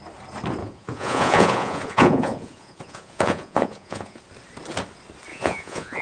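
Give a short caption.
Insulation boards knocking and scuffing as they are handled off a stack, with footsteps on gravel.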